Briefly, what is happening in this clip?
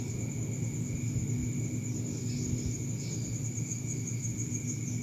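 Crickets trilling steadily at a high pitch over a low background hum.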